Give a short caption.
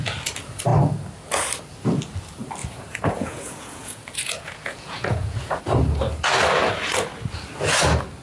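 Vinyl stencil and transfer film being handled and rubbed down by hand and plastic squeegee on a clear-coated carbon rear spoiler.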